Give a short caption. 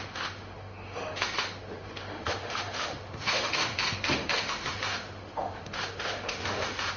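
Camera shutters clicking in rapid, overlapping bursts, several cameras firing at once.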